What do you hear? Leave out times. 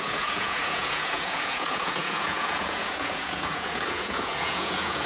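Hornby RailRoad Class 59 OO-gauge model locomotive running on DC: a steady whirr from its small three-pole motor and gears.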